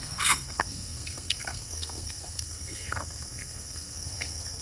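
A steady, high-pitched insect drone, with a few soft crunches and smacks of people biting and chewing fried fish and eating rice by hand.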